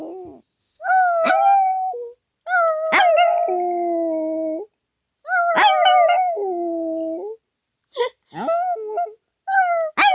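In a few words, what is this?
dog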